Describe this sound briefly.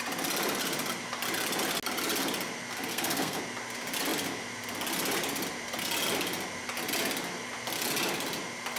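P-Max Pullmax-style reciprocating power hammer working a sheet-metal panel between its dies.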